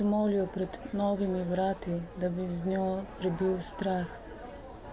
reading fragment of poem Lupine, Dane Zajc
Novigrad, Croatia, 12 July 2014, 09:51